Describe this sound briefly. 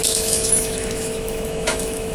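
Wooden spoon stirring oily, seasoned fusilli pasta in a glass bowl: faint, scattered scrapes and light taps of the spoon against the glass with soft squishing of the pasta. A faint steady hum lies underneath.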